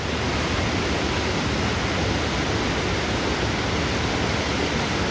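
Steady rushing of water from a sheet-wave surf simulator, a thin fast layer of pumped water streaming up the ride's slope under a bodyboarder.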